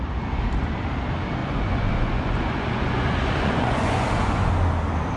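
Road traffic noise, with a motor vehicle passing close by, growing louder to a peak with a low hum about three and a half to four and a half seconds in before easing off.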